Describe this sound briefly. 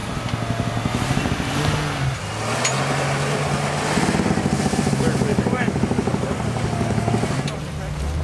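Jeep Wrangler engine revving in low gear as it crawls over tires and sand mounds, the revs rising and falling repeatedly as the driver works the throttle, with people talking over it.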